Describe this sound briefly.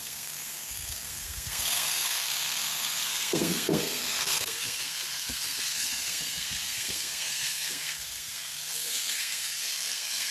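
Minced raw chicken breast sizzling in hot oil with onion and garlic in a frying pan, stirred now and then as it cooks and gives off its water.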